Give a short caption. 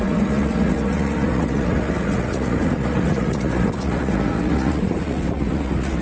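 Auto-rickshaw engine running steadily as it drives along a road, with road and wind noise throughout.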